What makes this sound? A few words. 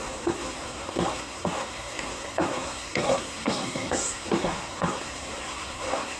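stirring pan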